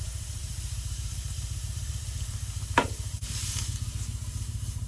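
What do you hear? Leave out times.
Beef steak sizzling on a small charcoal grill over a steady low rumble.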